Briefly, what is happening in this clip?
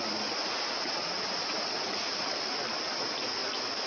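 Steady, high-pitched drone of an insect chorus over a faint even hiss, with an occasional faint tick.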